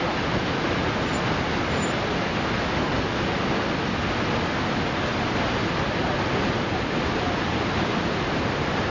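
Steady, loud rush of falling water from a waterfall, an even noise with no breaks or changes.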